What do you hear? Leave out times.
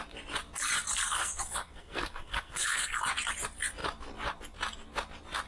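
Biting into and chewing blocks of packed, granular ice, close to a clip-on microphone: a dense, continuous run of crisp crunches and crackles.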